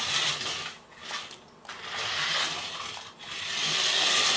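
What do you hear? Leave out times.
Battery-powered Adventure Force mini RC truck's small electric motor and gearbox whirring as it drives on a wooden floor, cutting out briefly a few times.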